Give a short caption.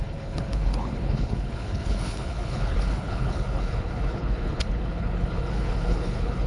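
Steady low rumble of a moving car's engine and tyres on the road.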